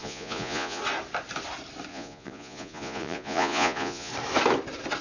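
Cardboard packaging being handled: an inner box slid out of its cardboard sleeve, with card rubbing and scraping on card and a few short knocks, the sharpest near the end.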